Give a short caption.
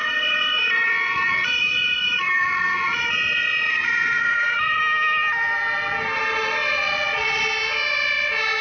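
Several fire-engine two-tone sirens sounding at once, each alternating between two notes and out of step with the others, with vehicle engine rumble underneath.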